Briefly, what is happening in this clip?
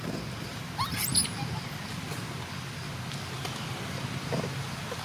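Baby macaque giving short, high-pitched squeals and squeaks at irregular intervals, about ten in all.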